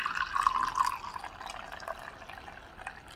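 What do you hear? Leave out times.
Black coffee poured from a carafe into a china teacup.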